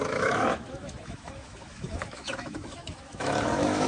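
Gray whale breathing at the surface at close range: two loud, rough blows through its blowholes, one at the start and one near the end, about three seconds apart.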